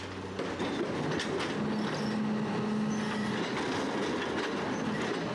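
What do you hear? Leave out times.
Rear-load garbage truck's engine idling.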